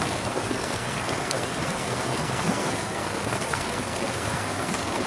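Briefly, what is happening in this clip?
Waterfall: a steady rush of falling water splashing into its plunge pool, even and unbroken throughout.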